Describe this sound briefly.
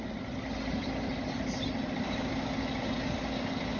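Steady running drone of a bus engine.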